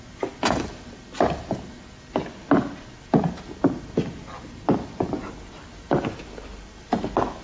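Footsteps on wooden boards at an unhurried walking pace, about two steps a second.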